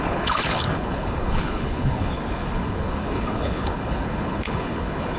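Shallow river water splashing briefly as a small Australian bass is released by hand, over a steady outdoor hiss. Two sharp clicks come near the end.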